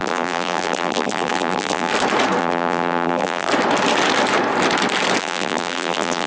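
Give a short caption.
White plastic poly mailer bag crinkling as it is handled and torn open by hand.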